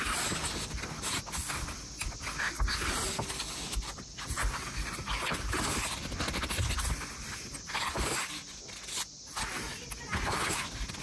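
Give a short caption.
Pages of a CD album's paper booklet being turned and smoothed by hand, with soft rustles of paper and scattered light clicks.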